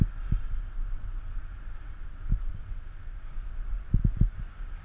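Wind buffeting the microphone of a camera on a moving bicycle: a steady low rumble broken by irregular low thumps, over a faint steady hiss of rolling tyres and passing traffic.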